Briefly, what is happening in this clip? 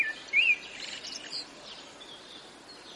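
Songbirds chirping and singing in short warbling phrases over a faint steady outdoor hiss.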